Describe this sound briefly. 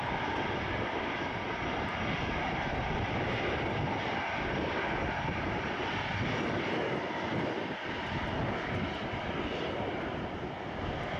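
An Airbus A340-300's four CFM56 turbofan engines running loud and steady as the airliner taxis: a dense jet rush with a faint whine layered over it.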